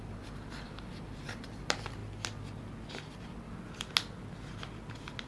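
A square of lined paper being folded and creased by hand: soft paper rustles and a scatter of short, sharp crackles, the loudest about one and a half and four seconds in.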